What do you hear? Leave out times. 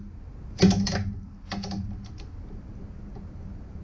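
Socket ratchet clicking in short runs as its handle is swung back and forth to run down a sway bar mounting bolt.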